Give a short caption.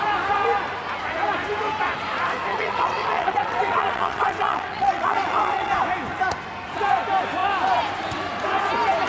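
Several voices shouting over one another at ringside during a kickboxing exchange, with scattered thuds of punches and kicks landing.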